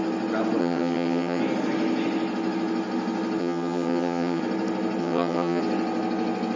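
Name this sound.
hydraulic pump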